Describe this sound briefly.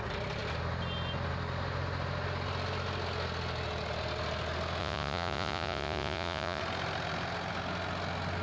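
Diesel engines running steadily.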